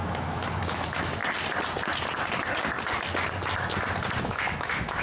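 Audience applauding: many hands clapping, starting about half a second in and tapering off near the end.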